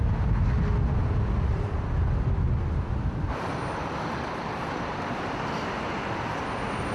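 Street ambience: a low rumble of road traffic, which switches about three seconds in to a steadier, thinner hiss of distant city noise and drops quieter near the end.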